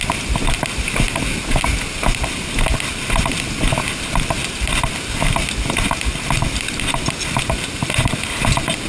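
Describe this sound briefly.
Footsteps walking on a wooden boardwalk.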